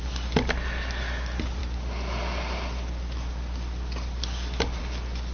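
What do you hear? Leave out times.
Soft swish of a water painter brush stroking ink onto cardstock, with a few light clicks and taps of the brush and hands on the craft table, over a steady low electrical hum.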